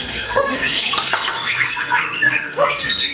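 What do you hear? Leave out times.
White-rumped shama (murai batu) singing: a continuous, fast run of varied whistles, gliding notes and harsh chattering calls, with other songbirds mixed in.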